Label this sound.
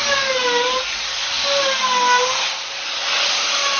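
trim router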